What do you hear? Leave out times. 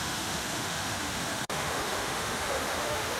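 Curtain waterfall of many thin streams spilling over a rock ledge into a pool, making a steady, even rush of falling water.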